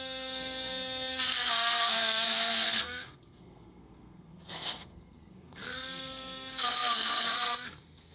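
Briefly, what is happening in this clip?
Dremel tool with a diamond point engraving sterling silver: its small motor whines steadily in about five separate runs, starting and stopping between them. It grows louder and harsher in stretches as the point cuts into the metal.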